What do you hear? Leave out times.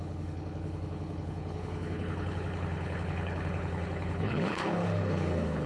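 Ford F-150 Raptor's 6.2-litre V8 idling through valved mufflers with the resonator deleted.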